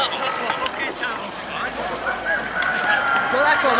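Scattered shouts and calls from rugby players and spectators, with one long drawn-out call near the end.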